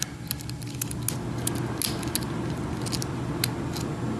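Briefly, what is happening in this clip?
Lock pick working the pins of a hand-held Arrow pin-tumbler lock cylinder: irregular small metallic clicks and scrapes, a few sharper clicks standing out, the clicks of pins setting under tension.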